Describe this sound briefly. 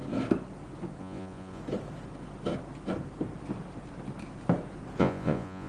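Hand chisel paring wood inside the blade opening of a Japanese wooden plane block (kanna dai): a string of short, irregular scraping cuts and light knocks.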